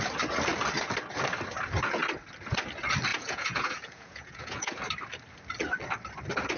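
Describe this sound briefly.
Boom truck driving down a rough gravel road, heard from its open cargo bed: the engine runs under a constant clatter and banging of the loose lumber load and the truck body jolting over the bumps.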